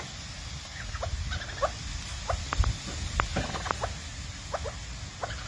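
Chukar partridges feeding, giving faint, short chirping and clucking calls at irregular intervals, some sliding in pitch, with a few small sharp clicks among them.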